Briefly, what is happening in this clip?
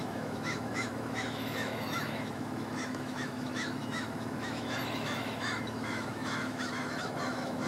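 A flock of birds calling nearby.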